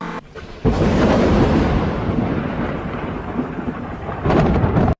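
Thunderstorm: a loud thunderclap about a second in rolls into a long rumble over rain, with a second loud burst of thunder near the end before the sound cuts off abruptly.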